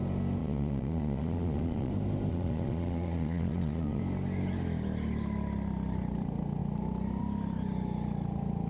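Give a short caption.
Go-kart engine running hard under the driver's seat, its pitch falling and climbing again and again as the kart slows for turns and accelerates out of them.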